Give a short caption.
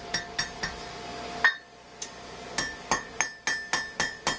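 Hand hammer striking hot steel on an anvil, forging the hanger hook of a fire poker.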